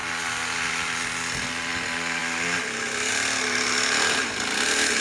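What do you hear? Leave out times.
49cc two-stroke engine of a 2009 AMX ActiveMotoX mini motocross bike running.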